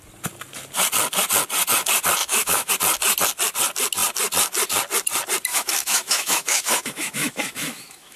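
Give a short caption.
Hand saw cutting through a dead wooden branch, with rhythmic back-and-forth strokes.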